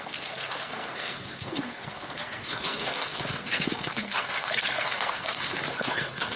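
Irregular crunching and scuffing of steps and paws over the stones and mud of a lakeshore, with faint calls now and then.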